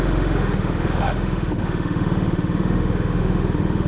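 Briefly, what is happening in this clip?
Small ATV engine running steadily while riding along a bumpy dirt trail, heard from on board the machine.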